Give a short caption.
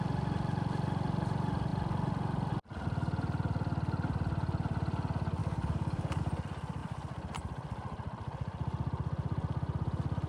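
Small motorcycle engine running steadily under way, heard from the rider's seat.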